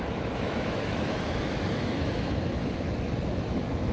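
Ocean surf breaking on a sandy beach, a steady rush of waves, with wind buffeting the microphone.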